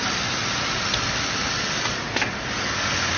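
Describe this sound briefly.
Robotic carpet-tufting machine running, its tufting head punching yarn into the backing cloth: a steady mechanical buzz with brief dips and occasional sharp clicks.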